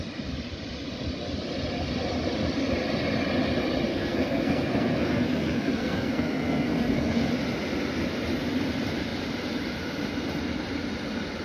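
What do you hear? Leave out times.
Electric multiple unit passing close by.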